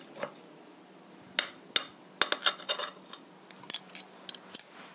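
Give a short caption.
Kitchen scissors snipping through a pan-fried dumpling pancake on a ceramic plate, with many sharp clicks of the blades and taps of metal against the plate.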